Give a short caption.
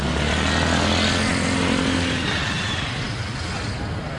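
Street traffic heard from a moving bicycle: motorbike and car engines running and passing, with wind and road rumble on the microphone.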